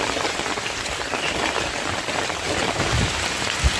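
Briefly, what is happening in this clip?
Rain falling on wet ground and vegetation, with many irregular sharp drop hits close by.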